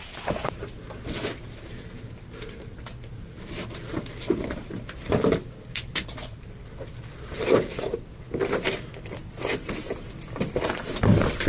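A person scrambling down a steep slope of soft soil and dry brush: irregular crunching and rustling steps, with a few sharper knocks and one louder low thud near the end.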